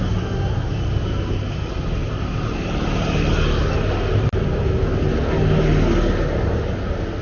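Street traffic: a motor vehicle's engine running steadily close by over the general noise of a busy city street. The sound cuts out for an instant a little past halfway.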